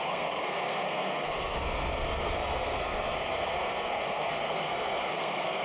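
Steady FM radio static hiss from a handheld 2 m amateur radio receiver while no voice transmission from the International Space Station is coming through, with a faint steady whistle tone underneath.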